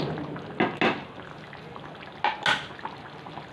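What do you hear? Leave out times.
Thick coconut curry bubbling at a simmer in a nonstick pan while a wooden spatula stirs it.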